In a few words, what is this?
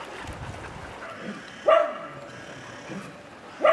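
dog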